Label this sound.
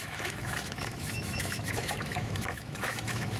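plastic ball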